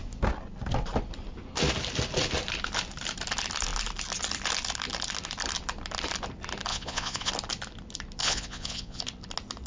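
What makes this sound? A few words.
foil wrapper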